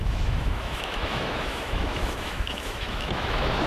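Wind buffeting the microphone over a steady wash of small surf, with a single sharp click about three seconds in.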